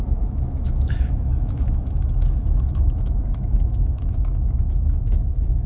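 Steady low road and engine rumble inside a moving pickup truck's cab, with scattered light ticks and clicks of acorns being blown off the truck.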